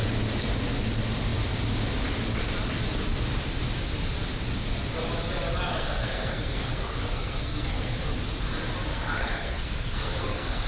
At the airport, Aircraft flying through, Traffic Sound